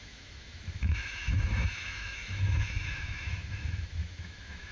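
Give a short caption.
Waterfall rapids rushing, a steady roar of water.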